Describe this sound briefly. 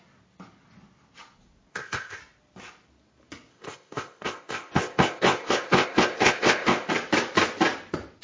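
Wire balloon whisk beating sponge-cake batter in a bowl.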